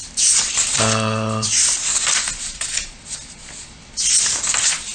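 Sheets of printed paper being leafed through and rustling, in several bursts of crackling.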